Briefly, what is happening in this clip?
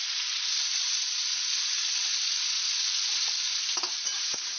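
Julienned potatoes sizzling steadily as they fry in hot oil in a metal wok, with a metal spatula scraping and clicking against the pan as they are stirred.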